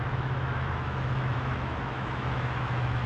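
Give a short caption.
Road traffic: vehicles passing by with a steady rushing noise.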